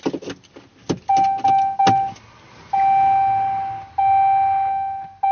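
Keys jingling and clicking as the key goes into the ignition of a 2015 Ram 2500 and is turned to the on-run position, then the truck's dashboard warning chime sounding: three quick chimes, then single longer, fading chimes about every second and a quarter.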